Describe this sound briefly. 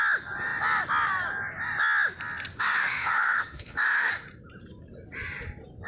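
A flock of crows cawing, many harsh calls overlapping almost without pause, with a couple of brief lulls.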